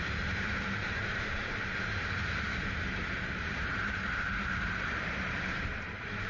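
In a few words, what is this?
skis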